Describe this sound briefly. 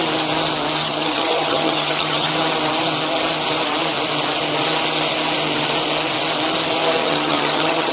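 DJI Inspire 2 quadcopter's rotors running with a steady multi-toned hum, heard from the camera slung on the drone.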